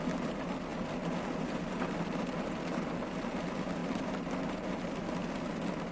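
Steady rain falling on a car's roof and windshield, heard from inside the cabin as a dull, even patter with faint drop ticks.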